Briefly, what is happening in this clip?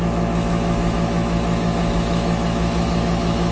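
Small airbrush compressor running steadily with a constant low hum, powering the airbrush during a test spray of diluted black paint.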